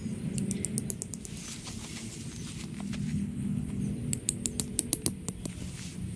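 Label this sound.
tent stakes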